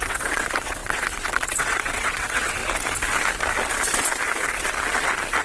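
Rock Machine Blizzard mullet enduro mountain bike being ridden on a dirt trail: the steady rolling noise of its tyres with a constant patter of small clicks and rattles, over a low rumble.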